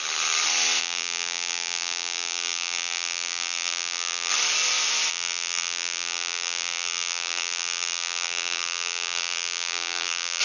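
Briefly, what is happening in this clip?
Reciprocating saw (Sawzall) running and cutting through a steel exhaust pipe.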